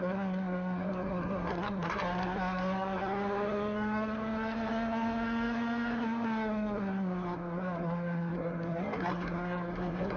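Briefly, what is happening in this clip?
Talbot Samba Group B rally car's four-cylinder engine running hard at high revs, heard from inside the cabin.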